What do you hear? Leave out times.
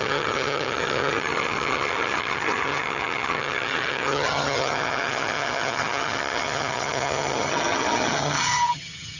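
MAPP gas torch burning with a steady rush of flame as it melts silver powder in a clay crucible.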